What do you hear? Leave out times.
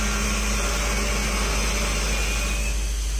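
A steady low hum.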